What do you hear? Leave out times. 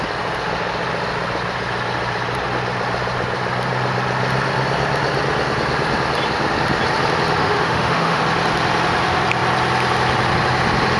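Scania T-series V8 truck engine with open exhaust pipes, pulling away and driving past; the engine note rises and falls in steps with the revs and gear changes.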